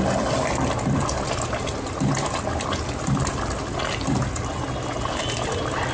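Thick chickpea curry sloshing as a wooden spatula stirs it around a metal pot, a stroke about once a second, then settling to a steady bubbling simmer.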